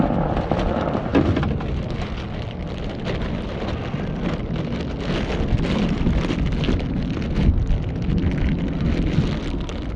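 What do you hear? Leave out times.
Resealable plastic bag crinkling and rustling as hands rummage through it, a dense irregular crackle that lasts throughout, over a low steady rumble.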